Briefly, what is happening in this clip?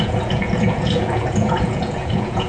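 Water draining out of a fiberglass bathtub: a steady, uneven low gurgle down the drain, with occasional drips.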